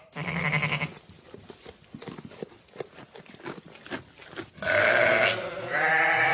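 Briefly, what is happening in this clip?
Sheep bleating, five calls in all.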